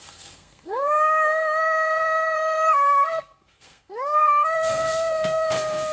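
Domestic cat giving two long, drawn-out meows, the first about half a second in and the second about three and a half seconds in. Each slides up in pitch at the start and then holds a steady note.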